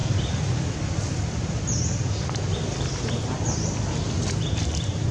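Outdoor ambience with a steady low rumble, two short high chirps about two and four seconds in, and a few faint clicks. Near the end comes a short rising call.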